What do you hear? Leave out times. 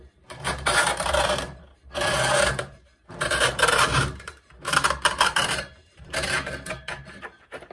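Knife scraping and cutting at an old loudspeaker being taken apart.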